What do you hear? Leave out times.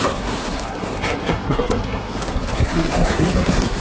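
Plastic packaging crinkling and rustling as hands pull a string of LED lights out of its wrapper and box, with irregular handling knocks.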